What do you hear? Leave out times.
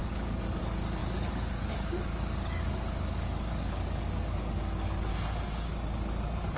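JCB 3DX backhoe loader's diesel engine running steadily under load while it digs.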